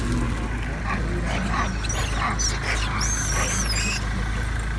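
High-pitched animal squeals and short gliding calls, with one shrill, drawn-out scream about three seconds in, over a steady low hum.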